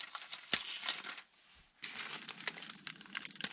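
Plastic film lid of a food tray being pierced and torn open with a knife, crinkling and crackling, with a short pause about one and a half seconds in.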